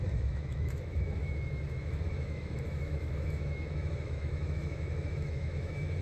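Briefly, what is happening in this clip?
Steady low engine rumble with a thin, high whine that wavers slightly in pitch.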